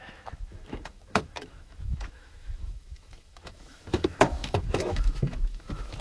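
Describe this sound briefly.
Pickup truck driver's door being opened and a person climbing into the cab.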